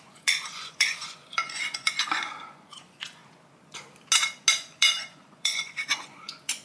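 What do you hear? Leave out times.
Metal spoon clinking and scraping against a ceramic plate while curry is eaten, with chewing between.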